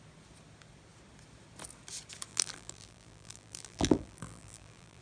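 Crinkling and peeling of glue dots from their paper backing, then a soft thump about four seconds in as a cardstock cut-out is pressed down onto the card.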